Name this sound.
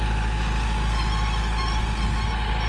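tractor engine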